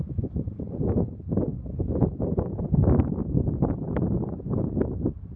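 Gusty wind buffeting the phone's microphone: a low rumble with irregular crackles, louder from about half a second in.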